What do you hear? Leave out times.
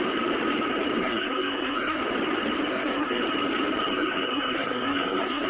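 Steady running noise inside an R142 subway car: an even rushing hum with two faint, constant whines above it.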